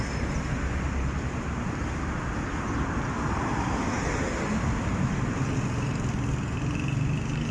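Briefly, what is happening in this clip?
Steady city road traffic: a constant low rumble of cars, swelling and easing as vehicles pass.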